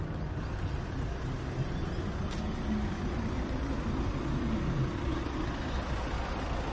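Street traffic: car engines running and passing close by over a steady outdoor rumble. The sound cuts off abruptly just before the end.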